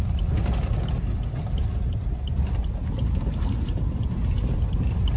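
A car driving over a rough dirt forest track, heard from inside the cabin: a steady low rumble of engine and tyres.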